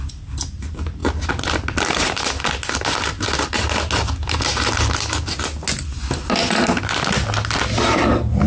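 Small scissors snipping open a plastic blind bag, with the crinkly plastic rustling as the bag is handled; the crinkling grows louder near the end.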